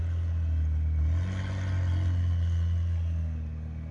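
McLaren 600LT's twin-turbo V8 running at low revs as the car pulls away slowly, the engine note lifting a little about one and a half seconds in and easing off near the end.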